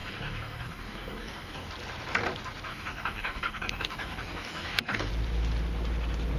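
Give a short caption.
A four-rower racing shell being rowed.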